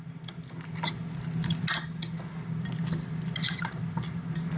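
A spoon stirring a soft, wet spice paste of butter, cream and chopped herbs in a bowl, with squelching and a few light clicks against the bowl. A steady low hum runs underneath.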